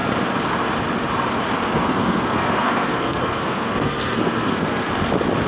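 Pickup truck driving on a snow-covered road while towing a plow drag, heard through a microphone held out the driver's window: a steady rush of engine and tyre-in-snow noise with wind on the microphone.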